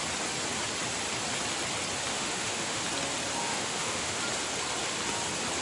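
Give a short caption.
Steady rush of water: a fast-flowing, rain-swollen river with several thin waterfalls splashing down a rock face into it.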